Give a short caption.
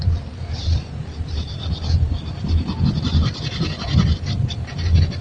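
Pastel stick scratching across paper in quick short strokes as an area is shaded in, faint, over a low hum.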